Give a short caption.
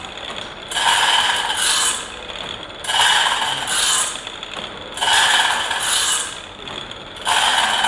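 Automatic band saw blade sharpener grinding a sawmill band saw blade tooth by tooth.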